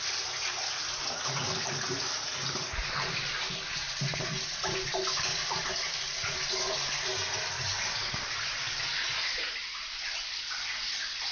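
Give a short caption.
Hoover wringer washing machine running: water churning and sloshing in the tub.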